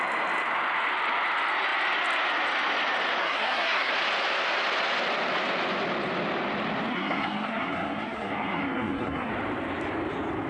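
Formation of Su-27 fighter jets flying low overhead, a loud steady jet engine noise. It is high-pitched as they approach and drops to a deep rumble from about halfway through as they pass and move away.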